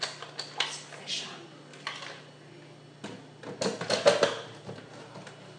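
Hard plastic clicks and knocks as a Ninja blender's lid is handled and pressed onto the pitcher, clustering about three to four and a half seconds in, over a steady low hum.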